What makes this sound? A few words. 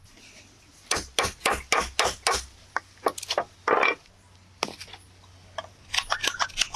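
wood chopping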